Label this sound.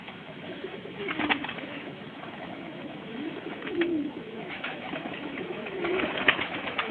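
pigeon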